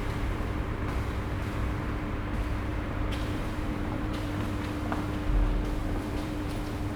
Südviertel, Essen, Deutschland - essen, philharmonie, subway station
In der U- Bahn Station Essen Philharmonie. Der Klang eines Fahrscheinautomatens, Schritte auf den Treppen, das Anlaufen der Rolltreppen, das Ein- und Ausfahren von Zügen.
Inside the subway station. The sound of a ticket, vending machine, then steps, the start of the moving staircases, trains driving in and out of the station.
Projekt - Stadtklang//: Hörorte - topographic field recordings and social ambiences
Essen, Germany, 3 June 2014